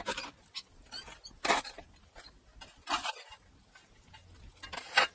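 Metal shovel scraping and scooping burning coals across the steel bed of a fire pit: four short scrapes about a second and a half apart, the last the loudest.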